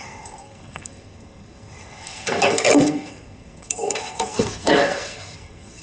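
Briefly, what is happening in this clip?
A flat cut-out sheet being lifted off a wall hook and rehung from another hole.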